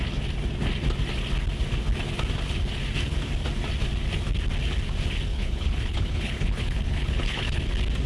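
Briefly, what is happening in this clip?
Class 42 Warship diesel-hydraulic D821's twin Maybach engines working the train, heard from an open coach window with wind rush and wheel-on-rail running noise.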